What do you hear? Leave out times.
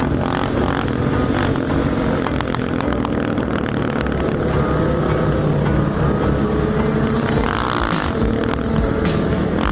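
Many motorcycle engines running together in a group ride, revving up and down so that their pitch keeps rising and falling, over a steady rush of wind noise.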